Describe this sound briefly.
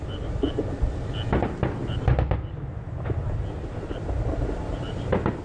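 Aerial firework shells bursting in a display.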